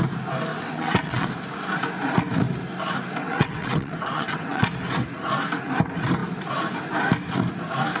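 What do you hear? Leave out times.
A long metal ladle stirring and scraping through thick haleem in a large metal cooking pot, in continual uneven strokes with frequent knocks against the pot.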